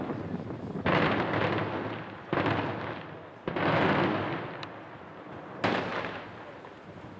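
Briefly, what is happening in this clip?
Daytime fireworks: aerial shells bursting in colored smoke in quick succession.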